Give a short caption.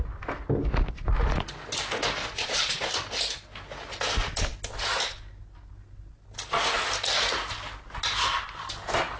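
Cardboard box rustling and scraping over a wooden floor in irregular bursts as a cat pushes and wriggles into it and shoves it along, with brief pauses.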